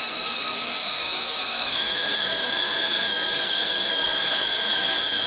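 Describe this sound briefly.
Hyper Tough cordless drill spinning a thread-insert drill bit in a drill guide at the bottom of a head-bolt hole in an aluminum LS block: a steady high whine with no cutting load. The bit's flattened tip has reached the bottom of the hole and lost all its resistance.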